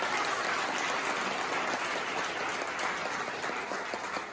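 Audience applauding, a dense patter of clapping that slowly dies away near the end.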